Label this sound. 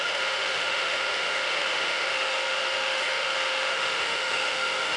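lathe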